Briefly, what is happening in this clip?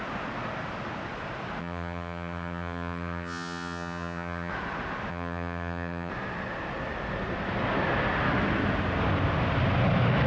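Jet airliner engines.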